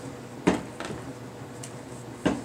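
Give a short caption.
Dylusions ink spray bottles knocking as they are picked out of a basket and set down on a table: four short sharp knocks.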